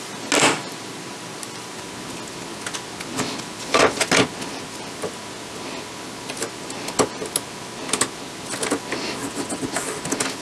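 Sparse knocks and ticks of hands handling a perforated electrostatic speaker panel on a wooden workbench and pressing copper foil tape onto its frame. There is a sharp knock under half a second in, a pair of knocks around three and a half seconds in, another about six and a half seconds in and lighter ticks near the end.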